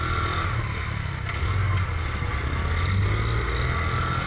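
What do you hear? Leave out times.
Small motorcycle engine running steadily as the bike is ridden slowly along a street.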